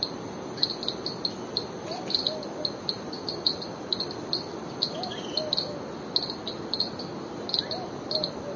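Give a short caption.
Tropical forest ambience.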